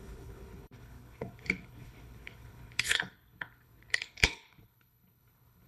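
Aluminium Kloud beer can being handled and opened by its ring-pull: several small clicks, a louder, longer crack about three seconds in, and a sharp click about a second and a half later.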